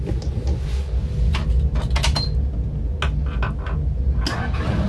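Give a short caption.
Toyota 14B 3.7-litre four-cylinder diesel engine of a Toyota Dyna truck idling steadily, heard from inside the cab, with a few light clicks and key jangles over it.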